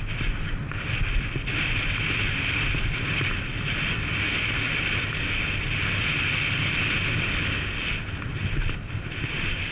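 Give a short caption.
Downhill mountain bike descending a rough, stony dirt track: wind rushing over the microphone, with rattling and knocks from the tyres and frame over stones.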